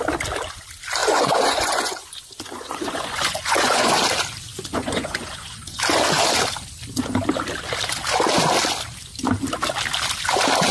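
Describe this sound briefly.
Muddy water being bailed with a bucket.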